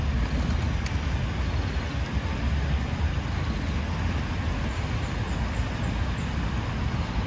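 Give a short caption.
Fountain water splashing steadily into a pool over a low background rumble.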